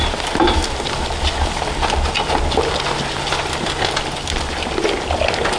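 Goats feeding at a low ground trough in their bedding: scattered small clicks, crunching and rustling, over a low rumble.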